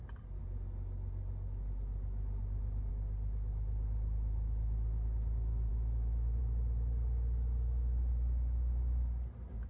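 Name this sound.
truck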